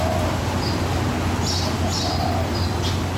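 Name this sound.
dove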